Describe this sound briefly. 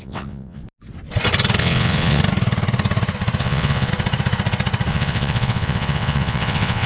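Small engine of an outrigger fishing boat running steadily at a fast, even putter.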